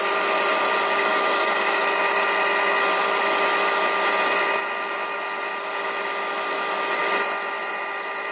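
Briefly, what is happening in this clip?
Boxford BUD lathe running while turning a brass bar down in diameter: a steady mechanical whine made of many fixed tones.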